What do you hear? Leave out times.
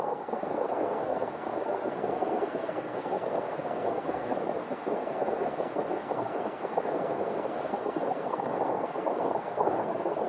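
Wind buffeting the microphone of a camera mounted on the outside of a moving car, a loud, uneven rushing that mixes with road noise.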